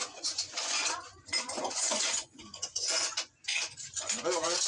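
Dishes and utensils clinking and clattering, with a voice heard briefly near the end.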